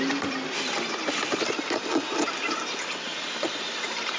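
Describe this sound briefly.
A large knife cutting into a whole jackfruit's bumpy rind in a stainless steel sink: scattered, irregular crunching clicks and knocks.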